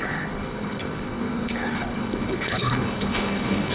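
Pliers clicking against a pack of rechargeable cells as they pry at the spot-welded connecting strips, with a sharp clatter a little under three seconds in.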